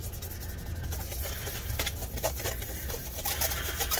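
A small brush rubbing and scratching, with scattered light taps, as dust is brushed off the laptop's cooling fans into a trash can. The strokes come thicker near the end.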